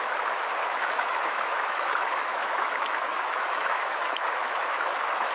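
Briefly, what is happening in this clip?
A shallow, rocky stream running over stones: a steady rushing babble of water with small splashes flicking through it.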